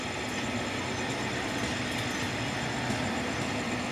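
Passenger coaches of an express train rolling past as it pulls out of the station: a steady rumble of steel wheels on the rails.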